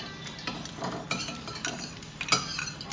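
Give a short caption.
Cutlery and dishes clinking and scraping at a meal table: an irregular run of short sharp clinks.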